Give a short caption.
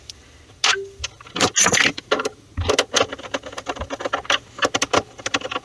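Scattered clicks, taps and short scrapes of a Commodore 64's plastic case being handled, turned over and screwed shut, with a few sharper knocks.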